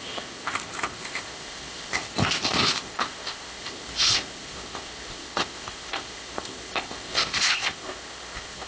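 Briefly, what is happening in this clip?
Handling noise at a workbench: irregular small clicks, taps and scrapes as a soldering iron and its cord are moved and turned in the hand.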